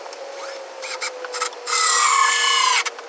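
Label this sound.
cordless drill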